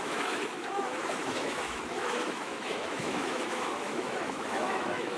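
Pond water splashing and churning steadily as many people wade through it, plunging bamboo polo fish traps and nets down into the water. Faint shouting voices are heard now and then.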